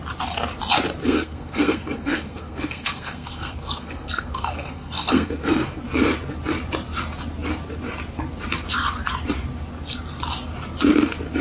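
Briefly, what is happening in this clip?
Yellow foam ice being bitten and chewed, close-miked.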